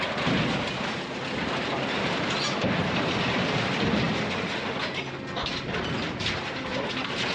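Scrap metal clattering and crashing into a steel trailer as a material handler's grapple drops its load, over the rumble of the working machine.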